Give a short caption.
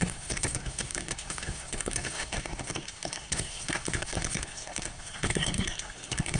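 Typing on a computer keyboard: irregular runs of quick keystroke clicks with short pauses between them.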